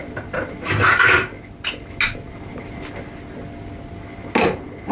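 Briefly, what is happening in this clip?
Glass and metal clinks and knocks from a glass vacuum coffee maker being handled.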